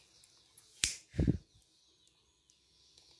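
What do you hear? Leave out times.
A single sharp click.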